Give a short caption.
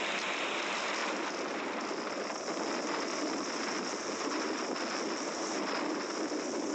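Loud, steady rush of wind and propeller-engine noise inside a skydiving jump plane with its door open.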